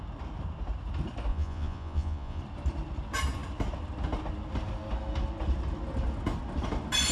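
ScotRail Class 318 electric multiple unit running slowly into the platform, its wheels clacking over rail joints under a low rumble. Two short high-pitched metallic squeals come from the running gear, one about three seconds in and a longer one near the end.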